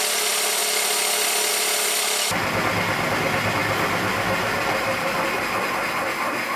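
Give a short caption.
Milling machine spindle turning at its slowest speed, with a steady machine hum, while a drill bit is pressed into hardened steel without pulling out any chips. A few brief squeaks come from the cut.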